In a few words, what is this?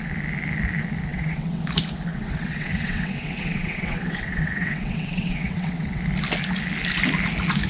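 frog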